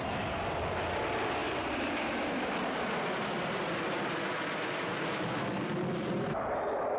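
Four Su-35S fighter jets flying over in close formation, a loud, steady jet-engine noise. About six and a half seconds in, the hiss at the top of the sound drops away abruptly.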